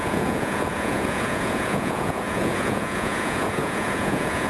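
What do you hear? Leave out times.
Onboard sound of a Skyhunter 1.8 m RC plane in flight: steady, loud wind rush over the camera with the thin whine of its electric motor and propeller.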